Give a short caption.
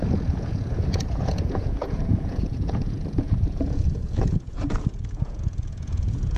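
Wind buffeting the microphone over the rolling rumble of mountain bike tyres on a sandy trail, with a few short clicks and rattles from the bike.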